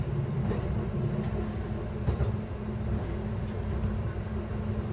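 KiHa 11 diesel railcar running steadily along the track, heard from inside the cab: its engine drone and wheel-on-rail rumble, with a few faint clicks.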